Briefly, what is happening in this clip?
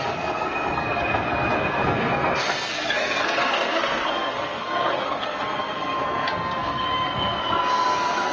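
Stockton Terminal & Eastern diesel switcher and covered hopper cars rolling slowly, with long steady wheel-flange squeals that slide slightly in pitch over the train's running rumble.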